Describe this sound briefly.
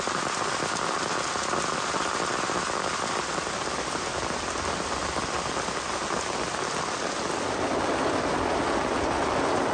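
Heavy rain pouring steadily, a dense hiss of drops.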